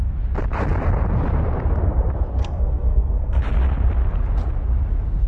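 Volcanic eruption blasts: a deep, continuous rumble with sharp cracks and bangs about once a second.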